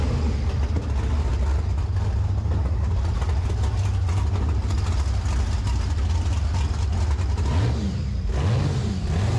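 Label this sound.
V12 engine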